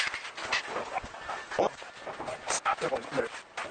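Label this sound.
clamps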